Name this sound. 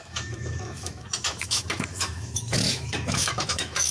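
ratchet wrench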